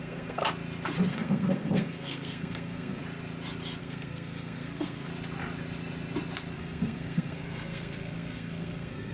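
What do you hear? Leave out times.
Kitchen knife slicing raw pork on a wooden chopping block.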